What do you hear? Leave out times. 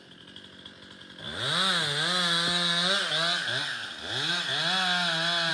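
Two-stroke chainsaw cutting into a stringybark trunk, revving up under load and dropping back to idle several times between cuts.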